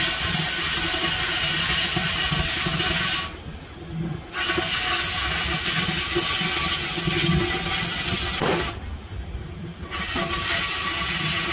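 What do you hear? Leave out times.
Oxy-fuel cutting torch hissing steadily as it cuts through steel pipe.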